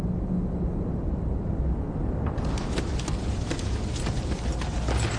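Deep, steady rumble of an active volcano, joined about two and a half seconds in by rapid crackling and popping as glowing lava spatters from the vent.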